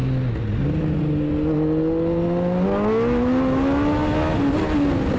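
Suzuki Hayabusa's inline-four engine under acceleration on the road: its pitch dips briefly about half a second in, then rises steadily for a few seconds before levelling off. The engine is breathing through a freshly fitted K&N air filter.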